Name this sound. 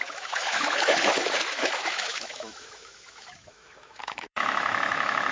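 water splash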